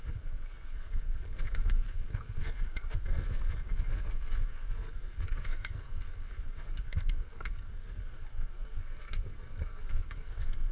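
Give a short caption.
Mountain bike riding down a dirt forest trail: a steady low rumble of wind on the microphone, with frequent sharp clicks and rattles from the bike jolting over roots and rocks.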